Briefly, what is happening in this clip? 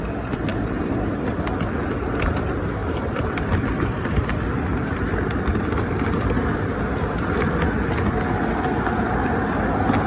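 Toy model train rolling past on its track.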